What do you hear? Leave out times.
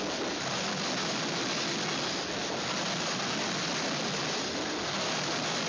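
Freight cars (gondolas, covered hoppers and tank cars) rolling past close by on the rails: a loud, steady rush of wheel and rail noise.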